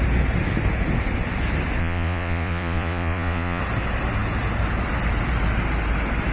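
Steady rushing and splashing of a large plaza fountain, its jets and cascade pouring over the basin rim, over a low city rumble.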